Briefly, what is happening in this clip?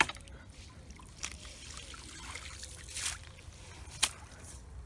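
Fishing reel ratcheting in rapid bursts of clicks as a hooked carp is played.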